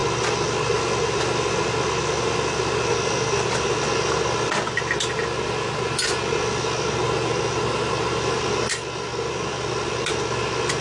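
Steady low background hum, with a handful of short, sharp clicks at irregular intervals, the strongest about four and a half seconds in.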